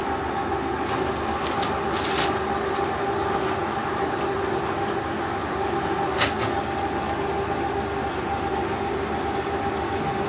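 Turret lathe running steadily at speed just after being started, a steady hum with a whine at two pitches, broken by a few short clicks.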